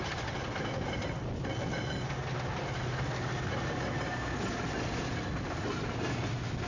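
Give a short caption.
Metra commuter train of bi-level coaches rolling past at close range, its wheels clicking over rail joints.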